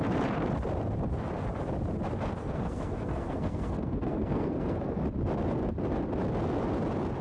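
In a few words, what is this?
wind noise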